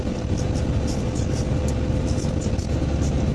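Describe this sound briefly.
Steady road noise inside a moving car: engine and tyre rumble on a wet road, with a constant mid-pitched hum.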